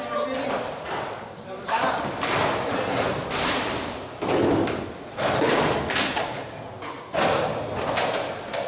stere-atmo-schoeps-m-s-sk8
many kids skateboard indoors
indoors, kids, skateboarding